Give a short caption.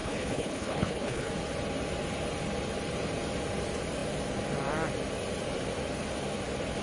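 Steady drone of idling engines with a faint constant whine, unchanging throughout.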